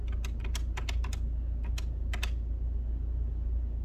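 About a dozen quick plastic key presses on a calculator as sums are tapped in: a fast run of clicks, a short pause, then a few more before they stop halfway through.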